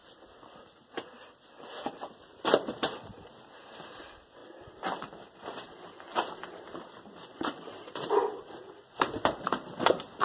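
Footsteps crunching and scraping on gravel and loose rock, uneven in spacing, with a quick run of louder steps near the end.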